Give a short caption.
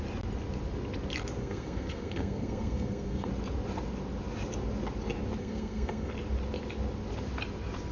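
Close-miked chewing of a soft steamed bun (pau) with a coarse peanut filling.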